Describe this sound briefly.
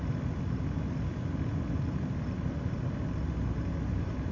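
Heavy diesel machinery running steadily.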